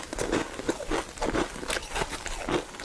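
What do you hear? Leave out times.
Foam ice being bitten and chewed close to the mouth: a dense run of sharp, crackly crunches.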